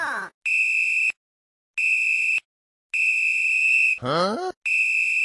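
A whistle blown in four short, shrill blasts of steady pitch, with full silence between them. A brief sliding vocal sound comes between the third and fourth blasts.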